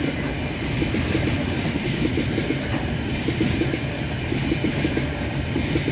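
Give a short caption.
A KiwiRail freight train hauled by a DXB class (GE U26C) and a DFB class (EMD GT22MC) diesel-electric locomotive approaches over a level crossing, its engine rumble growing louder.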